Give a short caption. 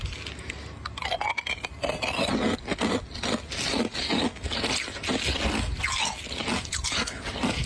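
Hard ice chunks being bitten and chewed up close to the microphone: a dense, unbroken run of cracking and grinding crunches.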